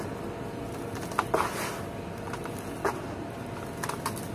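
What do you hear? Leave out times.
Hands crumbling, crushing and sifting dry sand-cement dirt in a plastic basin: gritty crunching and sandy rustling, with many small crackles and ticks from breaking lumps and falling grains.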